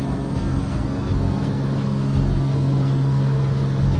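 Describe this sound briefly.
Piston engine and propeller of a single-engine light aircraft at full power, heard from inside the cockpit: a steady, unchanging drone through the takeoff roll and into the climb.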